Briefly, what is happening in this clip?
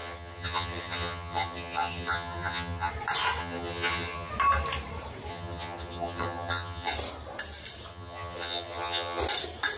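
Metal forks clinking and scraping on ceramic plates as two people eat noodles, with many short sharp clinks scattered irregularly throughout.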